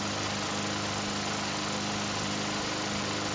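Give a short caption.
Two walk-behind lawn mowers' small four-stroke engines running together, unloaded, at a steady governed speed.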